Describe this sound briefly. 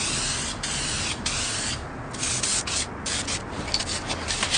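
An aerosol can of matte wheel clear coat spraying in hissing passes with short pauses between them.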